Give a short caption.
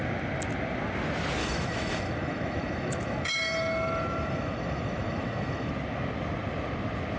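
Steady rushing of Niagara Falls' water.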